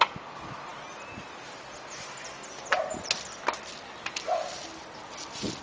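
Scattered light knocks and taps from a small paint roller, its plastic handle clacking against a plastic paint tray and the roller pressing on a wall as a child paints.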